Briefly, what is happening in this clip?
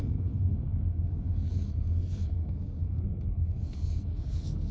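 A car driven at low speed through a cone course on wet asphalt, heard from inside the cabin: a steady low engine and road rumble, with short bursts of hiss coming and going.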